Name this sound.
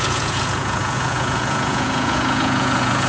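combine harvester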